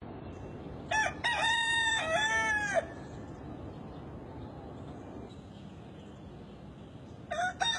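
A rooster crowing twice, each crow lasting about two seconds: one a second in, the other near the end.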